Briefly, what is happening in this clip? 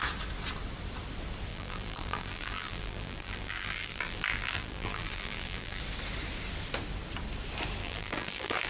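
A sheet of white paper being folded and creased by hand: rustling, sliding and scraping in short spells.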